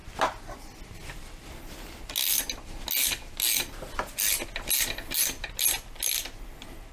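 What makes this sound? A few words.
ratchet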